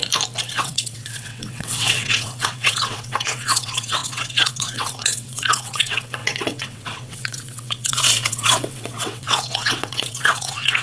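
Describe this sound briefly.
Close-miked chewing: a person biting into and chewing crunchy food, with a dense, irregular run of crisp crunches and mouth clicks.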